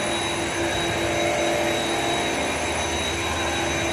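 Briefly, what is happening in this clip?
CNC vertical machining centre milling: the spindle and machine run with a steady whir and steady high-pitched whines.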